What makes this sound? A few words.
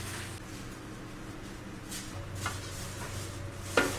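kitchen utensils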